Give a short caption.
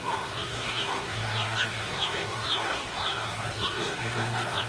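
Chickens peeping.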